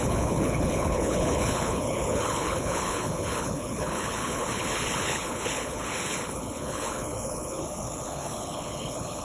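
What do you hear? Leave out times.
Steady rushing, hissing noise of air and cleaning equipment working through a rooftop dryer vent duct as lint is driven out of the vent cap.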